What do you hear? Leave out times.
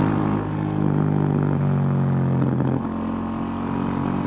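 2018 KTM 790 Duke's parallel-twin engine with stock exhaust, heard while riding: its pitch climbs and falls repeatedly as the rider accelerates, shifts and rolls off.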